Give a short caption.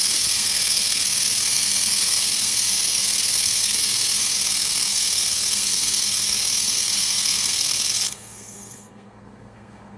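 Handheld laser welder with double wire feed running a bead along a 6 mm stainless steel joint.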